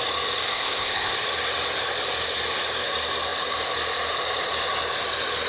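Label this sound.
container ship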